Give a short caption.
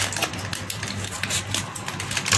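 Foil spice packet crinkling and rustling as it is handled and snipped open with scissors, with many small scattered clicks and taps.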